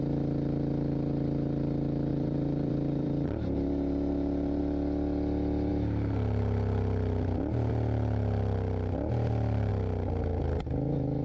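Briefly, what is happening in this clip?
Yamaha Tracer 7's parallel-twin engine running loud through a GPR exhaust with the dB killer removed, accelerating up through the gears. The revs climb and are cut sharply at each quickshifter upshift, with stretches of steady cruising between the runs.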